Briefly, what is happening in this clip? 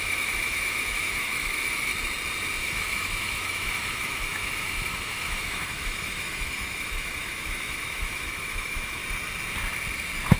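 Steady rush of a small waterfall pouring into a pond.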